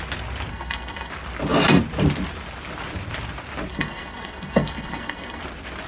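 A single sharp knock as a back saw is worked into a birch-plywood saw-sharpening clamp, followed by a softer knock and, a few seconds later, a small click.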